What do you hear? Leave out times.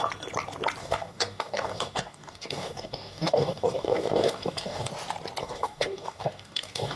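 French bulldog eating noodles: wet chewing and lip-smacking, many quick clicks.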